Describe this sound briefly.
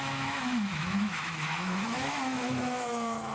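Rally car engines revving hard and changing gear through a corner as cars pass one after another.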